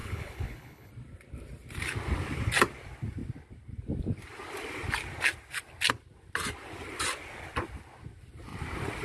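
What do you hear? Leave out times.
A fish knife cutting and scraping through a raw tuna loin on a wet cutting board, with several sharp knocks of the blade or fish against the board, over a steady low background rumble.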